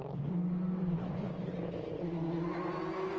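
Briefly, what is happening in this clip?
Ford Focus WRC rally car's turbocharged four-cylinder engine running hard at speed, the pitch rising and falling with throttle and gear changes.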